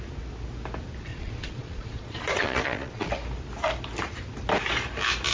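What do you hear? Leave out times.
Cardboard shipping box being opened by hand: a sharp knock as it starts.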